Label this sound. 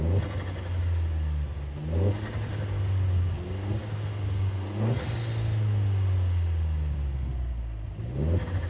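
car engine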